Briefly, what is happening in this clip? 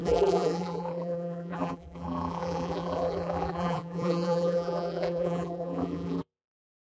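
Tiger roaring and growling in two bouts.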